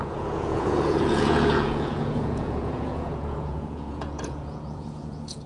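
A motor vehicle's engine passing by, a steady hum that swells for a couple of seconds and then slowly fades. A few light clicks come near the end.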